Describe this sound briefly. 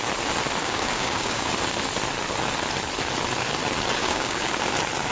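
Heavy rain falling steadily on wet paving and puddles, a dense, even hiss.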